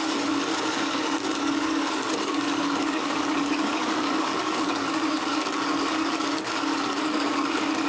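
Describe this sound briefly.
Metal-cutting bandsaw, converted from a woodworking saw, cutting aluminum angle with a freshly silver-soldered blade: a loud, steady rasping cut with a strong low hum under it. The blade is on the fine side for aluminum, so the cut goes slower than a coarser blade or more speed would allow.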